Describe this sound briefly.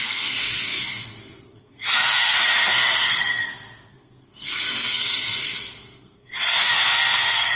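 A woman's slow, audible yoga breathing.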